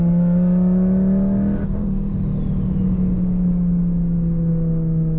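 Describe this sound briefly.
Audi UrS4's turbocharged 2.2-litre 20-valve inline-five engine heard from inside the cabin while driving.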